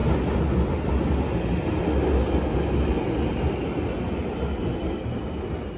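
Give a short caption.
London Underground train running into the station: a heavy rumble of wheels on rail that slowly eases.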